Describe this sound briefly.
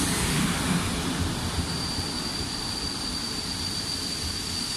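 PKP Intercity EP09 electric locomotive pulling a passenger train into the station and passing close by, its running noise swelling to a peak as it goes past.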